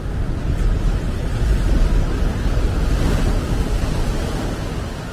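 Ocean wave breaking on a sandy beach and washing up the shore, swelling to its loudest about one to three seconds in and then fading, with a low wind rumble on the microphone.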